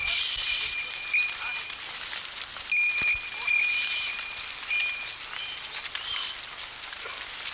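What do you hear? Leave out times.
A flock of sheep moving along a stony path: many small clicks and clatters of hooves on rock.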